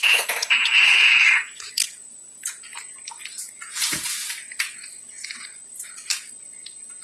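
Java macaque mouthing and drinking at the water in a plastic toy sink: sharp plastic clicks and knocks, a short hissing rush about half a second in, then scattered faint wet taps and a soft thump.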